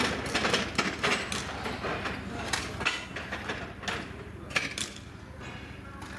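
Irregular metallic clanks and knocks of a fairground ride being taken apart, over a steady low hum.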